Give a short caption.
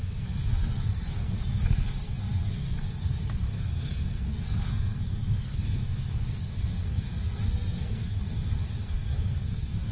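Car cruising on a paved highway, heard from inside the cabin: a steady low rumble of road and engine noise.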